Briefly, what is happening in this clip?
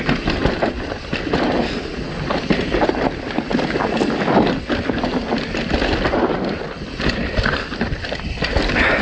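Mountain bike running down a rough dirt trail: tyres rolling over dirt and rock with the bike clattering and knocking over the bumps throughout.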